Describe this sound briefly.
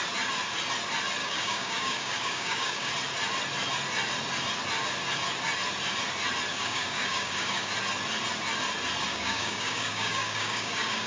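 Small drum coffee roaster running mid-roast, coffee beans tumbling in the turning drum: a steady, even rattle and rush.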